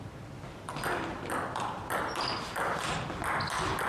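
Table tennis rally: the plastic ball clicks off bats and table about three times a second, starting with the serve about a second in, each hit ringing briefly in the sports hall.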